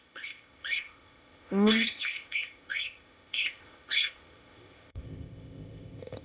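A budgerigar (budgie) chirping, a run of short high chirps about twice a second. About four and a half seconds in, the chirps stop and a steady low outdoor rumble takes over.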